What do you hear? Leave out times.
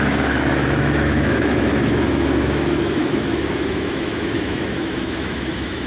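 Passenger train on a heritage railway pulling away, its coaches rolling along the track.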